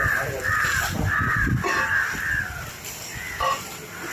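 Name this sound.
crow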